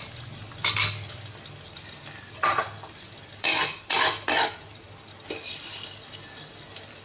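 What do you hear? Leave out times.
Metal spatula and utensils clinking against a wok: a series of sharp clinks.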